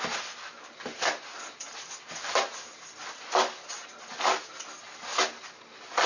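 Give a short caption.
Toilet paper being torn and handled.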